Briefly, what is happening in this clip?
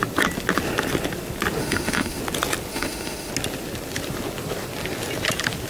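Irregular sharp clicks and light rattling, a dozen or so scattered through.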